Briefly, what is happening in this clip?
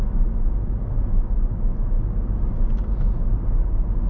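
A car driving along a road: a steady low rumble of road and engine noise.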